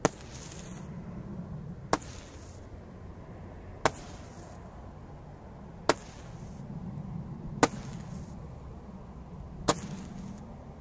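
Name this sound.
Roman candle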